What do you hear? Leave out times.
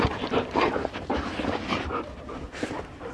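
Several Siberian huskies panting and licking right at the microphone, with quick irregular sniffs and snuffles.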